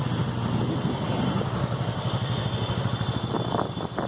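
Several motorcycle and scooter engines running together as they ride past, a steady low engine drone with fast firing pulses. A few short, sharper sounds come near the end.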